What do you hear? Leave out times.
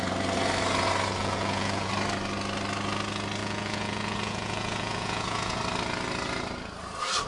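Scania R580's V8 diesel engine running as the truck drives at speed, heard from inside the cab.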